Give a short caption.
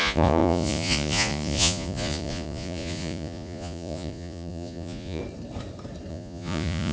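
Kitchen handling noises while making tea.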